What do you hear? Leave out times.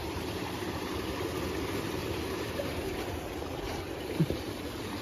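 Small stream running and trickling steadily over its bed.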